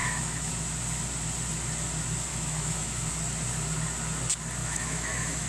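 CB radio base station receiver hissing with static and a steady low hum on an open channel between transmissions, the S-meter needle near zero. One sharp click comes about four seconds in.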